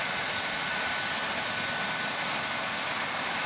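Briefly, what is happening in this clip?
Eurocopter EC135 helicopter running on the ground with its rotors turning: a steady rush of rotor and turbine noise with a thin, high turbine whine held throughout.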